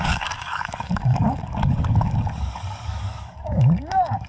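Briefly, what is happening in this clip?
Scuba regulator breathing heard underwater.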